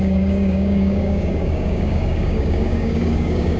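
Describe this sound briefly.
2017 Alexander Dennis Enviro 200 MMC single-deck bus heard from inside the passenger saloon on the move: a steady low engine and road rumble, with the engine note rising and falling several times as the bus speeds up and slows.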